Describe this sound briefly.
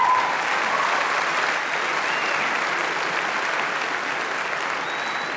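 Large audience applauding steadily, with a few short cheers over the clapping.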